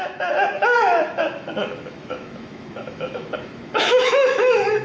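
An adult crying hard: loud wailing sobs about a second in and again about four seconds in, with quieter broken breaths and sniffles between.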